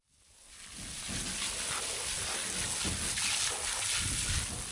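A water jet from a hose spraying onto rubber wellington boots and wet concrete, washing them off with a steady hissing splash. It fades in over the first second and starts fading out near the end.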